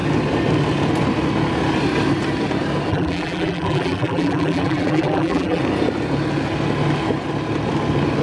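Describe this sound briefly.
ATV engine running while being ridden, its pitch stepping up and down with the throttle.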